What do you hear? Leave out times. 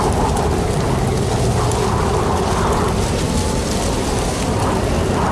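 Steady hiss of falling water, like a waterfall or heavy rain.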